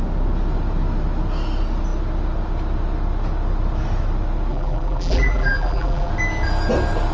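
Kanto Railway KiHa 5000 diesel railcar's engine running steadily as the car comes to a stop, heard from inside the car. About five seconds in there is a clunk, then a two-note door chime sounds twice as the sliding doors open, with a thud from the door gear.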